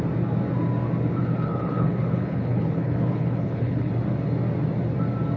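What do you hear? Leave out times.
Hyundai passenger elevator car travelling downward, a steady low hum and rumble heard from inside the car.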